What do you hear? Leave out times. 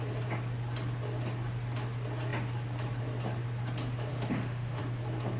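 Wooden gears and mechanism of a hand-cranked Brew Tipper beer-pouring machine, ticking in a regular rhythm as the handwheel is turned to tip the bottle.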